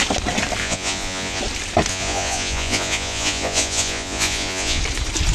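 Scattered light knocks and clicks of a shovel and concrete blocks being handled, with footsteps, and one sharper short knock a little before halfway.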